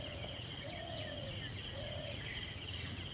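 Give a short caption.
Wetland evening ambience.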